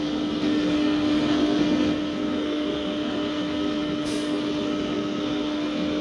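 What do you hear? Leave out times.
Steady electrical machine hum from an idle TIG welding station.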